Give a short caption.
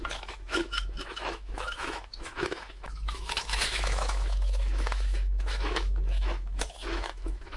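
Close-miked crunching of soft, frosty shaved ice being bitten and chewed, a dense run of crisp crunches with some scraping as fingers scoop through the ice.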